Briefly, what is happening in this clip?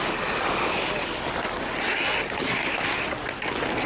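Ice hockey skates scraping and carving across outdoor rink ice, with sharp clacks of sticks striking the puck and the ice scattered throughout.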